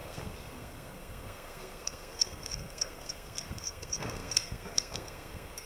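A run of short, high-pitched ticks at irregular spacing, several a second, starting about two seconds in, with a sharper click near the end.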